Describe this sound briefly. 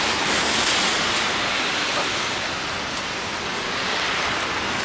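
Cars passing on a rain-wet city street.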